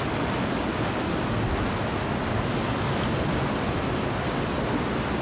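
Steady wash of ocean surf against the cliff below the cave, with a couple of faint clicks near the start and about three seconds in.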